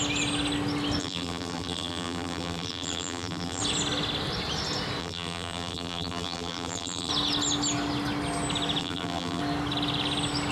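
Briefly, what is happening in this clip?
Several small birds chirping and singing in quick, high repeated notes.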